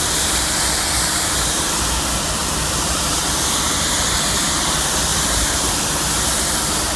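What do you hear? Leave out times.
Thermatech hot-water cleaning lance spraying water at up to 150 °C at low pressure onto brickwork: a steady hiss of the spray and steam. A low steady hum, typical of the cleaning machine, runs underneath.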